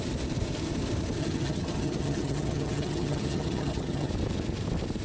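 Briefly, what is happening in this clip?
Norfolk Southern freight locomotive's air horn sounding a long blast, a brief short one and another long blast, the close of the long-long-short-long grade-crossing signal. The train's steady rumble runs underneath throughout.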